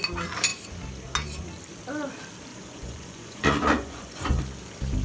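A slotted metal spatula scrapes and knocks against a plate and a steel pan as chopped green beans and carrots are tipped into a cooking sauce and stirred, with food frying underneath. There are sharp clicks near the start and a louder clatter about three and a half seconds in.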